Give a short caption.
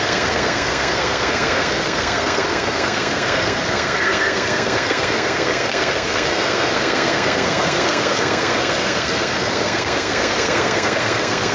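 Heavy downpour of a flash storm: a steady hiss of rain falling on paving, puddles and leaves.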